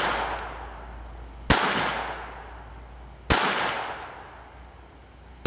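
Four gunshots from a small pocket handgun, fired at a slow, even pace about two seconds apart. Each sharp report trails off in a long echo.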